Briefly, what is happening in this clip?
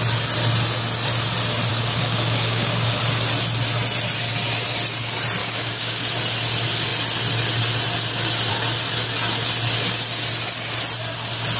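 Polypropylene melt-blown fabric line running: a steady machine hum with a high, thin whine, under a rushing hiss of hot air blowing fibres from the die onto the collector belt.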